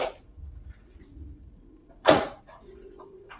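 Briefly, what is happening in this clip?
Plastic clicks and knocks from a food processor's lid and bowl being unlocked and lifted off the motor base.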